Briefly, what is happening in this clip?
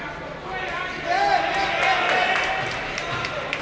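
Spectators and corner men shouting during an amateur boxing bout in a large echoing hall, with occasional sharp thuds from the ring.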